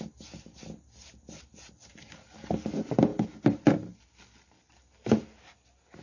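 Hands rubbing salt into a raw slab of beef flank in a plastic bowl: soft irregular scrapes and pats, then a louder bout of handling in the middle as the salted meat is lifted and turned over, and one short sharp knock near the end.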